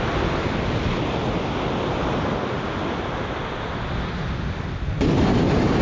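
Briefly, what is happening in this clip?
Ocean surf breaking and washing up a sandy beach, with wind buffeting the microphone.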